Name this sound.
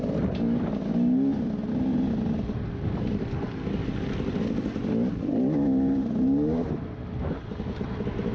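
dirt bike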